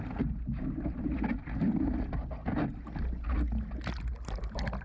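Sea water sloshing and splashing around a GoPro held at the waterline beside an outrigger boat, with a low wind rumble on the microphone. The splashing grows busier near the end, then the sound cuts off abruptly.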